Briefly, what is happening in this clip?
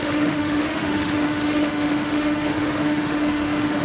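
Waste-tyre crushing and grinding line running: steady, loud machinery noise with a constant hum under a dense rattle.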